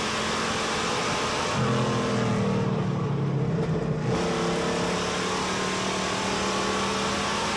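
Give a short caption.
Street stock race car engine heard from inside the cockpit at racing speed.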